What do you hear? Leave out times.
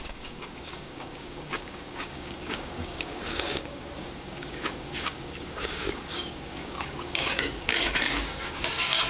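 Dishes and cutlery clinking and knocking in short, irregular clicks.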